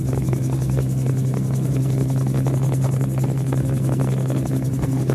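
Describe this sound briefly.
AutoGyro MTO Sport gyroplane in flight, heard from the open cockpit: its engine and pusher propeller run with a steady, even low drone.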